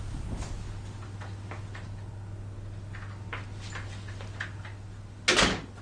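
Soft taps and clicks of people moving about, footsteps and a door handle, over a steady low hum, with one short, louder rush of noise about five seconds in.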